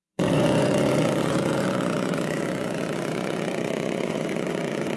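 Two-stroke chainsaw engine running steadily, cutting in abruptly from dead silence a fraction of a second in, a little louder at first before settling to an even level.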